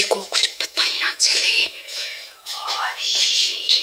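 Whispered speech in short, breathy phrases.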